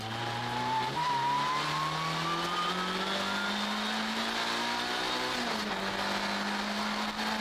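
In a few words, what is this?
race car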